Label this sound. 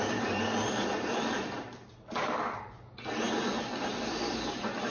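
food processor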